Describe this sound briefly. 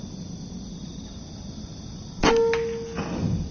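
A single shot from a PCP air rifle firing a slug: one sharp crack with a brief metallic ring.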